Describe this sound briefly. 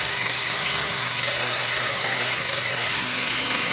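Small petrol engine running steadily, driving a sugarcane juice press.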